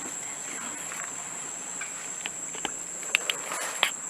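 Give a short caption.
Bornean pygmy elephant splashing as it slides into a muddy river and wades.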